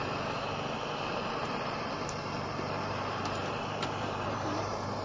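Hand-held propane torch burning with a steady hiss as its flame is played over an oak pallet-wood board to scorch it dark; the cylinder is running low on propane.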